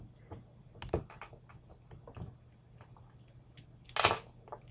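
Scattered light metallic clicks and clacks from handling and taking apart an opened Master Lock Pro Series 6850 brass padlock, with one louder clack about four seconds in.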